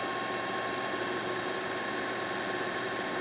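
Precision Matthews PM-1440GT metal lathe running steadily, its drive giving an even whine made of several fixed tones; it cuts off suddenly near the end.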